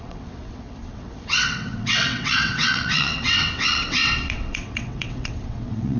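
A puppy yapping: a quick run of about eight short, high-pitched yaps over roughly three seconds, followed by a few sharp clicks and a soft low rumble.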